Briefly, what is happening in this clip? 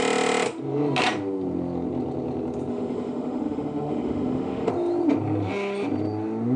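Stepper motors of an XY pen plotter, driven by an Easy Stepper test driver, whining in pitches that rise and fall as they move the pen carriage, with two brief louder, harsher spells.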